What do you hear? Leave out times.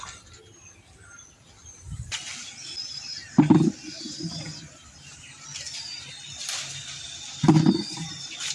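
Lemons being picked and dropped into a plastic bucket.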